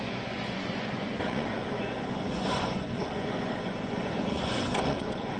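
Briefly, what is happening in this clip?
Honda Africa Twin Adventure Sports' parallel-twin engine running under way on a dirt track, mixed with heavy wind noise on the onboard microphone.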